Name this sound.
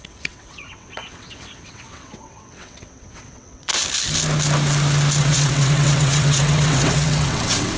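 water spray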